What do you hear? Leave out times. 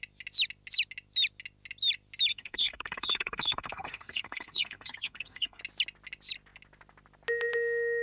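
Toy bird chirping.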